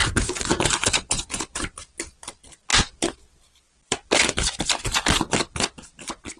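A Thoth tarot deck being shuffled by hand: a run of quick, light clicks and flicks of card stock, coming in two bursts, one at the start and another just past halfway.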